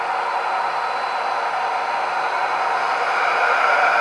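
Steady hiss with a faint hum, growing slightly louder near the end: a model train's ESU sound decoder playing the standing sound of an electric locomotive through its small speaker.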